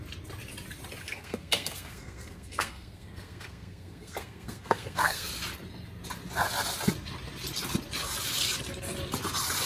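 Floor squeegee with a rubber blade pushing water across a wet concrete floor: uneven wet scraping and swishing, heavier in the second half, with scattered light knocks and clicks from the handle and blade.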